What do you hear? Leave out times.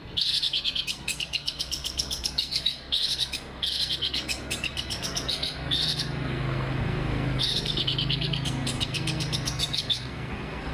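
Caged long-tailed shrike (cendet) singing.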